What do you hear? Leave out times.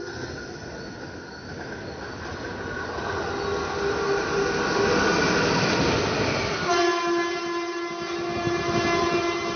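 Express passenger train running through a station at full speed.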